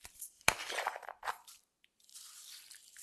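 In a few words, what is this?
glitter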